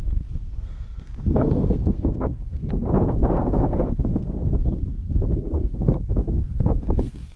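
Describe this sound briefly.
Footsteps on a paved lane under a heavy, irregular low rumble of wind and handling noise on a handheld camera's microphone.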